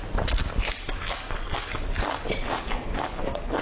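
A person chewing a pan-fried stuffed bun: an irregular run of quick mouth clicks and smacks, several a second.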